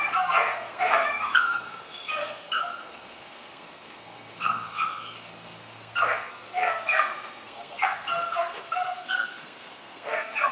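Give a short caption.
A pack of rabbit hounds baying on a rabbit's scent trail during the chase, several dogs at once.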